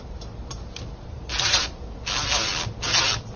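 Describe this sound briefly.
A DeWalt 20V MAX XR cordless drill-driver drives a screw into the metal fence housing. After a few faint handling clicks.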